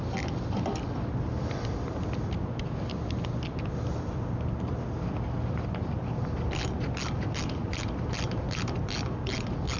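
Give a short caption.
Ratcheting screwdriver driving a screw into a plastic stop block, clicking faintly.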